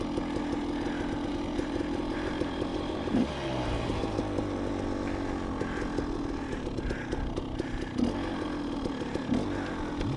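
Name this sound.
dirt bike engine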